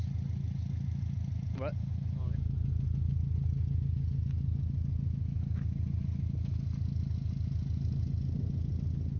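Subaru WRX STi's turbocharged flat-four boxer engine idling through an aftermarket exhaust: a loud, steady, evenly pulsing low rumble that gets a little louder about two and a half seconds in.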